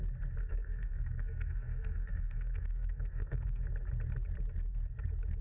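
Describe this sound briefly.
Smithy combination lathe-mill running, its chuck spinning an aluminium workpiece.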